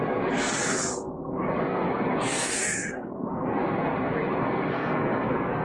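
A woman takes two deep breaths in through the mouth, each a hiss of under a second, about two seconds apart, with a held pause between. It is a staged freediving breathe-up, filling the diaphragm first and then the rib cage. A steady room hum runs underneath.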